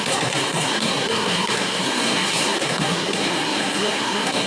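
Computer keyboard typing: a quick run of key clicks in the first second and a half, then a few single taps, over a steady background hiss.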